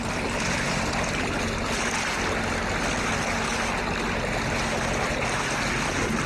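Water splashing and rushing along the side of a small boat under way, a steady noise with a low hum underneath.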